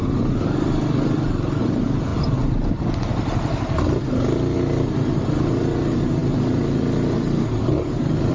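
Kawasaki KLX 300 dirt bike's single-cylinder four-stroke engine running steadily at low trail speed, its pitch shifting a little with the throttle. A few short clatters of the bike over rocks come around two and a half to three and a half seconds in.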